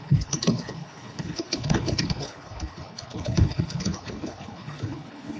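Computer keyboard being typed on: a quick, uneven run of key clicks as a phrase is typed out.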